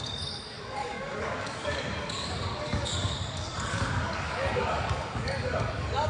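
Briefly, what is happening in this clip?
Basketball game in a large gym: balls bouncing on the hardwood court, sneakers squeaking, and spectators' voices echoing, with a few short, high squeals.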